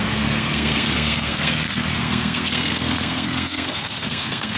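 Steady engine hum of a motor vehicle running nearby, its pitched drone stopping about four seconds in. Brief light rustling of dry leaves is heard over it.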